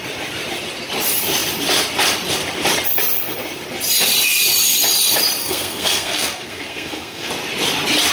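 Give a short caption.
Container wagons of a freight train rolling past at speed: repeated clatter of wheels over rail joints over a steady rumble, with brief high wheel squeals now and then.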